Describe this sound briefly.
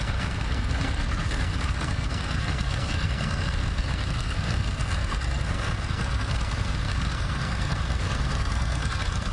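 Vintage tractor engine running steadily under load while pulling a plough through stubble.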